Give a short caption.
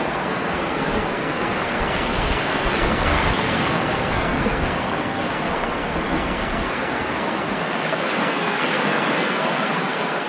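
Whitewater river rushing around an inflatable raft, a steady hiss of moving water.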